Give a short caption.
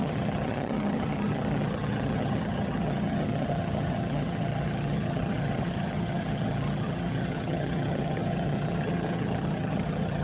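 An engine running steadily at constant speed, a low hum whose pitch does not change.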